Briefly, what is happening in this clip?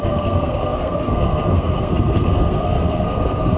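Wind buffeting a camera microphone at speed over the rumble of mountain-bike tyres rolling down a dirt track, with scattered knocks and rattles from the bike going over bumps.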